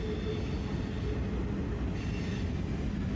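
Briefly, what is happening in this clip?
Freight cars of a long train rolling past on a curve, a steady rumble of steel wheels on rail.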